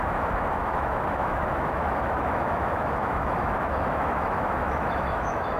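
Steady outdoor background rumble with no distinct events, with a few faint high chirps near the end.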